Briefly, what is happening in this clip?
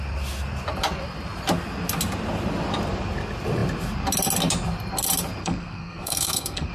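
Hand ratchet wrench clicking as suspension bolts are tightened, in short runs.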